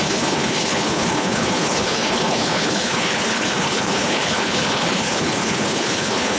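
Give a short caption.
SCM Sigma Plus beam panel saw running.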